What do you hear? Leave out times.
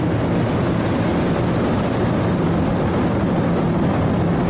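Kurobe Gorge Railway trolley train, an electric locomotive hauling small passenger cars, running across a steel arch bridge with a steady rumble and clatter of wheels on rails.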